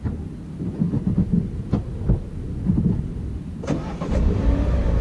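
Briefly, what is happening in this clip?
Renault Oroch 2.0 pickup on the move.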